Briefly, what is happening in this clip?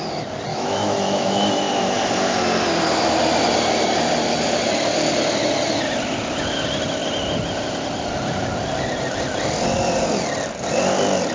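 Conley 4 hp single-overhead-cam V8 engine of a large R/C model speedboat running at speed.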